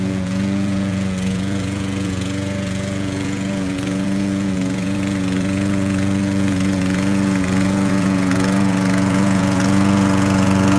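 Toro walk-behind gasoline lawn mower running steadily while being pushed across grass, its engine getting gradually louder toward the end as it comes closer.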